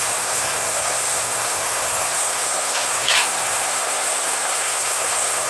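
Steady background hiss with one light click about three seconds in, as small metal parts of a model-engine carburetor are handled.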